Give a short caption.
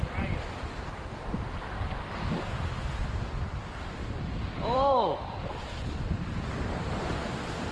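Ocean surf breaking and washing against a rocky lava shoreline, with wind buffeting the microphone in a steady low rumble.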